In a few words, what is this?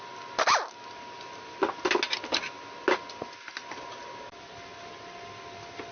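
outboard motor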